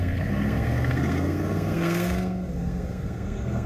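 Cabin sound of a BMW M3 Competition xDrive's twin-turbo inline-six, fitted with aftermarket downpipes and intakes, running under way with road noise. Its pitch climbs slightly, then changes about two and a half seconds in.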